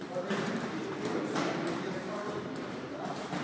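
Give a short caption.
Boxing sparring.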